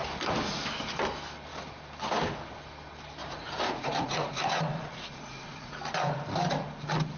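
Irregular knocks and short scrapes of tools and parts being handled while a vehicle cab is stripped, over a steady low hum.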